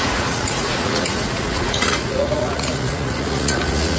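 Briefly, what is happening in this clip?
Flaky scallion pancakes frying on a street-stall flat iron griddle: a soft sizzle with frequent sharp clicks and scrapes of metal tongs on the griddle, over a steady low rumble.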